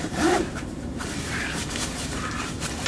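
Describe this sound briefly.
Nylon backpack being handled: fabric rustling, a zipper being worked, and a few light knocks as the bag is turned over.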